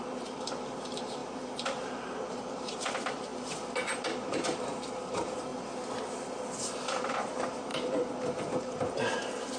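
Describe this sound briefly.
Copper water pipe and fittings being handled and fitted overhead.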